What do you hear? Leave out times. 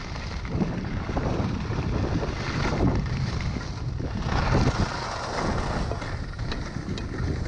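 Wind rushing and buffeting over an action camera's microphone while skiing down a groomed snow run, mixed with the scrape of edges over packed snow that swells now and then as the turns bite.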